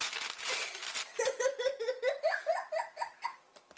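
A young girl giggling: a breathy burst of laughter, then a run of quick, high 'ha' notes that climb in pitch.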